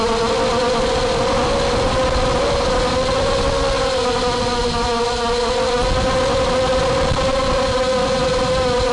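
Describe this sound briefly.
ZMR250 racing quadcopter's four 2204 2300kv brushless motors and propellers buzzing in flight, a steady high-pitched whine heard from the camera on the frame. The pitch dips and recovers slightly a few times as the throttle changes.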